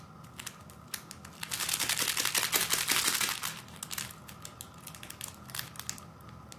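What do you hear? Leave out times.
Foil seasoning packet crinkling in the fingers as it is handled and worked open at the corner.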